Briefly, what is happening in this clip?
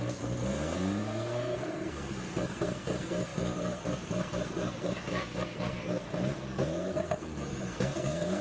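Off-road 4x4's engine running at high revs in deep mud and water, the revs dropping and climbing again several times.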